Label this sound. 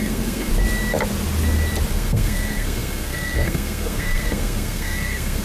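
reverse beeper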